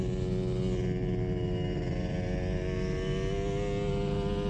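Volkswagen engine of a sand rail running steadily under way, its pitch rising a little about halfway through.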